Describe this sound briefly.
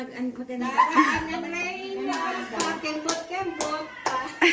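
Women talking.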